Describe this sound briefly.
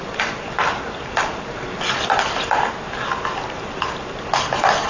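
A spoon tapping and scraping against a mixing bowl in a dozen or so light, irregular clinks while ingredients are stirred together.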